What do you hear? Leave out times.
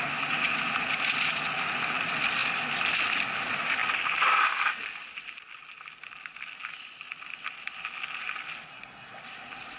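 Mountain bike riding fast down a dirt forest trail, heard through an action camera's case: a steady rush of wind and tyre noise with frequent rattles and clatters as the bike goes over bumps.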